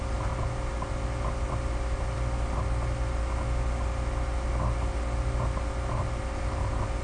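Steady low electrical hum and hiss from the recording setup, with a faint steady tone over it and a few faint light ticks now and then.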